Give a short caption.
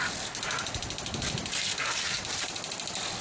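Water hissing steadily from a garden hose spraying onto a lawn, broken by frequent short splashes as a dog bites and plays in the stream, with a low hum under it for much of the time.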